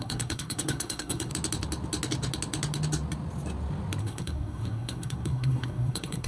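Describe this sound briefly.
Metal palette knife working thick acrylic paint.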